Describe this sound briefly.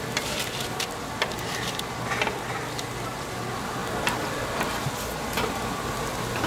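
Flat dumplings (napjak mandu) sizzling in oil, with a steady crackle.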